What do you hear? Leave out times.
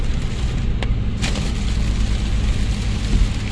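Heavy rain hitting a car's roof and windshield, heard from inside the cabin, over a steady low rumble of the car driving on the wet road.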